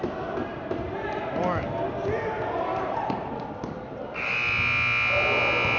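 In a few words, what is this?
scoreboard buzzer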